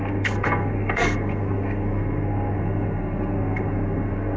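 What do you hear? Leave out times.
A few light clicks and taps over a steady low hum.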